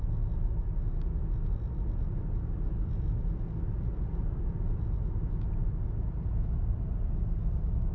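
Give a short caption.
Steady engine hum and road noise from inside the cab of a 2023 Toyota Tacoma SR with the 2.7-litre four-cylinder engine, cruising at a steady speed.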